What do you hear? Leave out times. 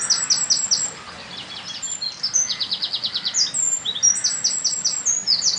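A songbird singing a loud, continuous run of high, rapid trills and quickly repeated notes.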